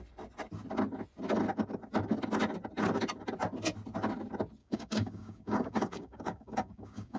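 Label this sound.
hand tools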